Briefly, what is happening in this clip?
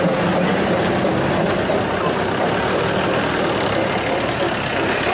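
A steady rushing hiss close beside a Darjeeling Himalayan Railway B-class steam locomotive.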